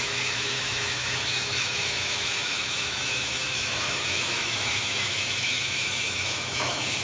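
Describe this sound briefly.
Angle grinder grinding steel steadily, its high whine sinking slowly in pitch as it works under load.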